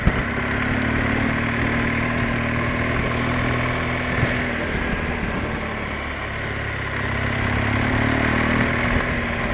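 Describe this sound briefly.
Motorcycle engine running on the move, mixed with wind rushing past.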